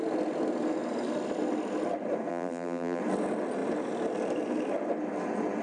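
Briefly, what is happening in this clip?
YR-13BD 250 W bench drill running and boring into a piece of wood, a steady unbroken drilling noise.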